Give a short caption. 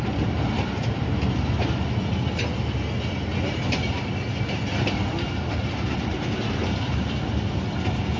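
A Pakistan Railways passenger train's coaches rolling past along a platform, with a steady rumble and the clack of wheels over rail joints.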